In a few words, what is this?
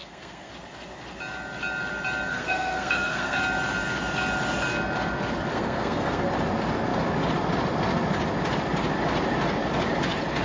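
train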